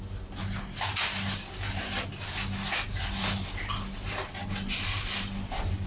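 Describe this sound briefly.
Rustling and scraping of artificial hydrangea stems being pushed into floral foam and brushing against paper flowers, in irregular strokes, over a low steady hum.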